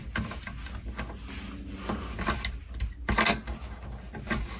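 Small clicks and rattles from the round finger-pull latch of a wooden cupboard door being worked, with one sharp click about three and a half seconds in; the catch doesn't want to come undone.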